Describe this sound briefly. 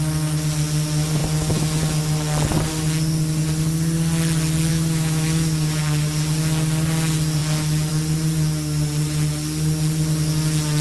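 Multirotor drone's electric motors and propellers humming steadily, heard through the onboard camera.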